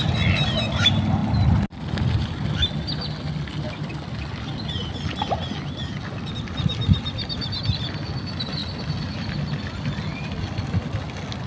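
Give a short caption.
Outdoor park ambience: a steady low rumble with small birds chirping and giving short rising whistles now and then.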